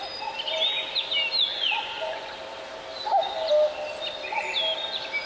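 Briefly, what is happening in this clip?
Several small songbirds chirping and calling, with many quick downward-sweeping notes overlapping each other, over a faint steady low tone.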